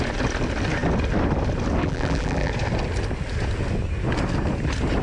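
Wind buffeting the camera microphone as a mountain bike rolls fast down a dirt trail, with steady tyre and trail rumble and frequent small knocks and rattles from the bike over bumps.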